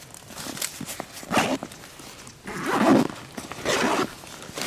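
Zipper on a nylon backpack pulled open in several short strokes, with the fabric rustling as a hand rummages inside the pack.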